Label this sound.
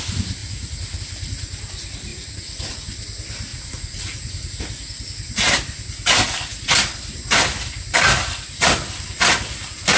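hoe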